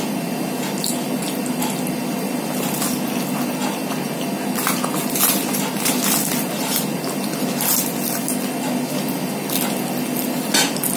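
Eating by hand at the table: scattered small clicks and taps of fingers and food on ceramic plates and bowls, with one sharp click near the end, over a steady low hum.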